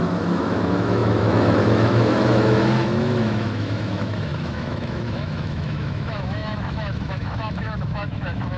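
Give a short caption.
Street stock race cars' engines running in a pack around a dirt oval.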